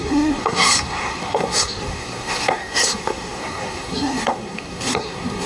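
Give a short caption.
Steel cleaver cutting a banana flower on a wooden cutting board.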